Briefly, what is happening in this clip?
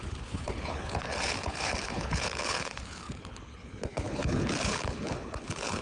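Consumer fireworks going off: many sharp bangs and pops from bursting aerial shells and roman candles, with stretches of crackling hiss between them.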